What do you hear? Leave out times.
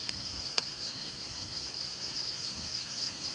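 A few low thumps.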